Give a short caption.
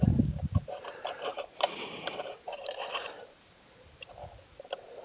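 Irregular scraping and ticking of a thin wire raking dead bees out of a beehive's slotted lower entrance, the wire catching on the metal entrance slide and the wooden landing board.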